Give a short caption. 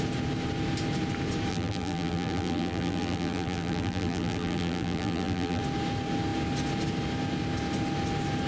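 Cabin noise inside a Boeing 777-300ER during takeoff and initial climb: the GE90 engines run at high thrust as a steady, even drone with a steady high whine over it.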